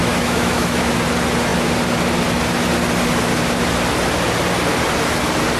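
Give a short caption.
Moyno progressive cavity pump and its electric drive motor running while recirculating water: a steady hum over an even rushing noise.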